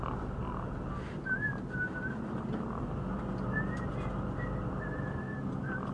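A person whistling a short tune in a string of brief notes from about a second in until near the end, over the steady drone of an HGV's engine as it drives along.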